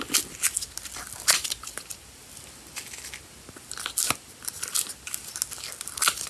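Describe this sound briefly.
Glossy slime being pulled out of plastic palette cells and squeezed in the hands, giving irregular sharp sticky clicks and crackling pops.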